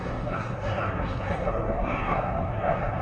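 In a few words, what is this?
hound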